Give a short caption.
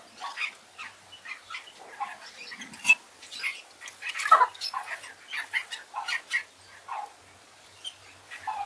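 Small splashes and drips of liquid rust remover, with light clicks of pliers and steel block-plane parts, as parts are lifted out of a plastic tub and laid on a rag.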